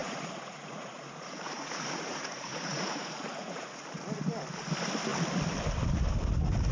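Small waves lapping at the water's edge, with wind buffeting the microphone from about five and a half seconds in, a loud low rumble that drowns out the rest.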